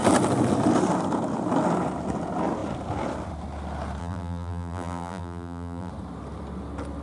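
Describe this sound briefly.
Skateboard on asphalt: two sharp clacks as the board goes down.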